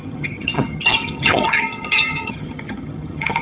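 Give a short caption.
Stainless steel food jar and insulated tumbler being handled on a kitchen counter: metal clinks with short ringing tones as lids are fitted, and liquid poured in, over a steady low hum.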